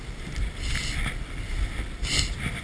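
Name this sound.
skis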